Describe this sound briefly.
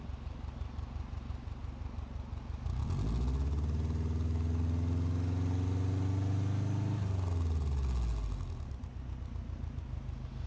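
Subaru Impreza WRX STi's turbocharged flat-four (boxer) engine heard at the exhaust.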